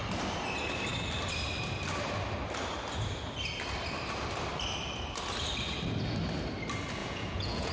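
Badminton play across several courts: sharp racket strikes on shuttlecocks at irregular intervals, mixed with short high squeaks of shoes on the court mats, in a reverberant sports hall.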